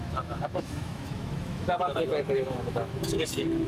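Men talking in conversation, with a steady low rumble of road traffic underneath.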